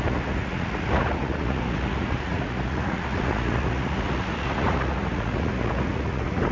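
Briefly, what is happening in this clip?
Steady rumble of a moving car's road and wind noise, with wind buffeting the microphone.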